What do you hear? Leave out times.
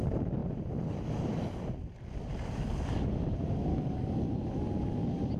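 Wind buffeting the action camera's microphone while skiing downhill, mixed with skis scraping and hissing over granular spring snow.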